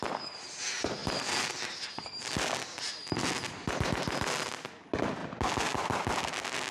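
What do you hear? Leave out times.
Consumer fireworks going off close by.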